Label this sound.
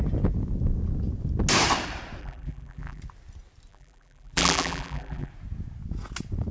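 shotgun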